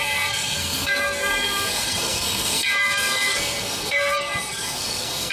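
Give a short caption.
Narrow-gauge steam locomotive No. 12 venting steam in a steady, loud hiss.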